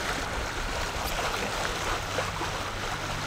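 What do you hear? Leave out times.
Water rushing and splashing along the hull of a Hanse 418 sailing yacht under way as the bow wave peels off, with a faint low hum beneath.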